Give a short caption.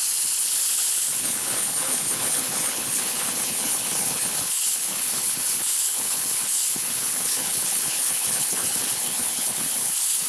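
Angle grinder running with its disc pressed against a forged spade blade, grinding the steel.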